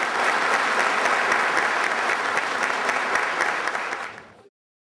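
A group of people applauding, many hands clapping together. The applause fades quickly and stops dead about four and a half seconds in.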